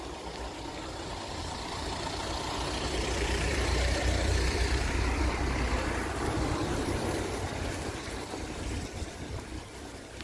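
A van driving slowly past on wet cobbled paving: engine rumble and tyre hiss swell to a peak about halfway through, then fade.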